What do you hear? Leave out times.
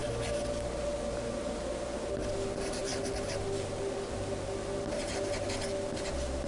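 A soft lead pencil writing on paper: quiet, scratchy strokes in irregular runs, with small taps between them. Faint steady background tones sit underneath.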